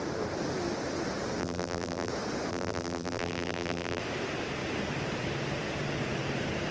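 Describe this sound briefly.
Steady rushing of a shallow mountain river running over boulders.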